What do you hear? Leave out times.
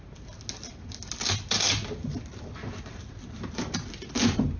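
Hook-and-loop (Velcro) fasteners on a toolbox's fabric tool pallets being pulled apart.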